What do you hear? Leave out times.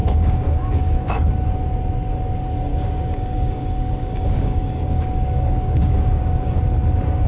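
Passenger train running: steady low rumble of the wheels on the rails heard from inside the carriage, with a faint steady whine and a few sharp clicks.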